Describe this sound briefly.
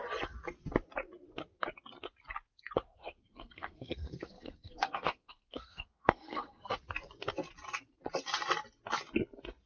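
A person chewing and crunching food close to a clip-on microphone, with many small wet clicks and crackles.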